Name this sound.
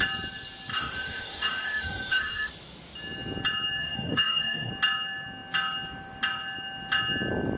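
train bell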